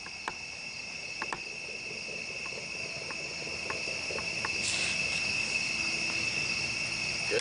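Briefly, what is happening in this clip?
Crickets chirring in a steady high, unbroken drone.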